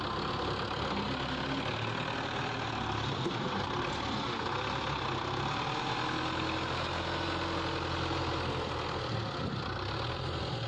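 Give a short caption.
Belarus 510 tractor's diesel engine running steadily while it works a front-end loader, lifting and tipping a bucket of dung.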